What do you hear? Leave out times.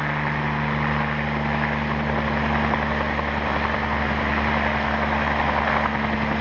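Bell 47 G2 helicopter running on the ground, its piston engine and turning rotor making a steady drone.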